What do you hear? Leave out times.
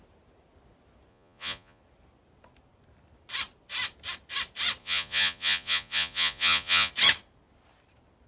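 Cordless impact driver triggered in short blips: three single bursts.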